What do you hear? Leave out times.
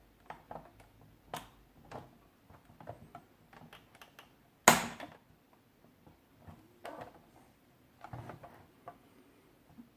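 Scattered clicks, taps and clatter of hand tools and the plastic toy being handled.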